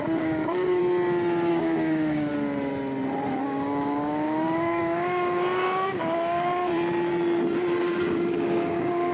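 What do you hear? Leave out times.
Yamaha R6 600cc inline-four race bike engine running hard at high revs.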